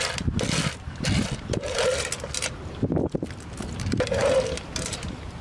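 Small cooked shellfish shells rattling and clinking against a ceramic plate and a metal spoon as they are stirred and scooped. The clicks come irregularly, with a few louder scraping sounds among them.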